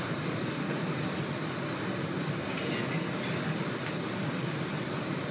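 A steady low rumbling noise, with faint voices murmuring.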